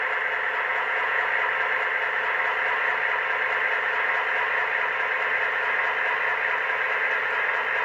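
The ESU LokSound decoder in an Atlas HO scale FM H16-44 model locomotive plays a steady diesel prime-mover sound through its small onboard speaker, with little bass, as the model runs slowly in reverse at speed step 4.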